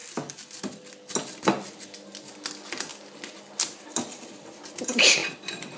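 Metal fork clicking and scraping against a ceramic plate as onion skin is picked off, in irregular taps. One longer, louder scrape comes about five seconds in.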